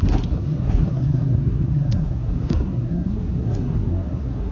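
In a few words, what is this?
car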